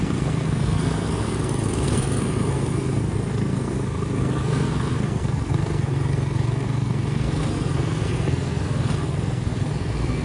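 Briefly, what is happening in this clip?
Motor vehicle engine running under way, with road and traffic noise.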